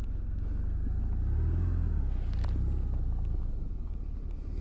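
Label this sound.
motorcycle engine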